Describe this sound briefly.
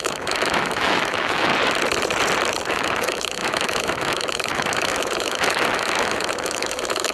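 Mountain bike rolling fast over a dirt and gravel trail.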